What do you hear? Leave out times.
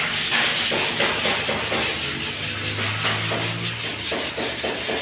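Hand sanding.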